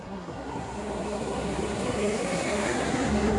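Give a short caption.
Two motor vehicles pass along the road one after the other, each building up and fading away.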